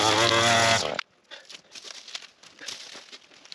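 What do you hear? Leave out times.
Chainsaw's two-stroke engine running steadily.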